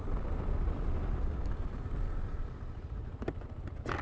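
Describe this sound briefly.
Motorcycle riding along, its engine running under heavy low wind rumble on the microphone.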